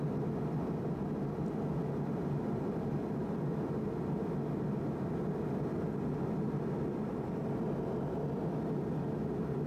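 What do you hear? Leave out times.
Steady cabin noise of a McDonnell Douglas MD-88 airliner in flight on approach: an even rush of jet engine and airflow noise, heaviest in the low range, with a faint steady tone above it.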